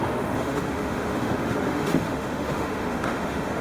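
Steady rushing noise of choppy water and wind on the microphone, with a few light splashes from kayak paddles.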